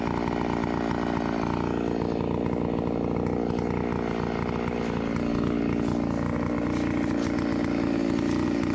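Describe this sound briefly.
Farmertec G888 two-stroke chainsaw running at high revs, cutting wood.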